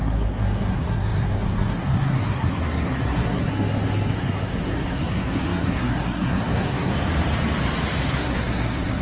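Steady low rumble of open-air background noise with no distinct events.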